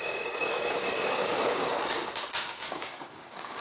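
Dried white beans, used as pie weights, pouring off baking paper into a glass jar: a dense rattle for about two seconds, then a few scattered clicks as the last beans drop in. A thin high ringing runs through the first half.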